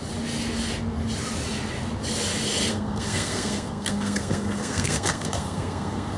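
Tabby cat grooming itself: rasping licks of its tongue on fur in short repeated bursts, with a few small clicks of nibbling about halfway through, over a faint steady low hum.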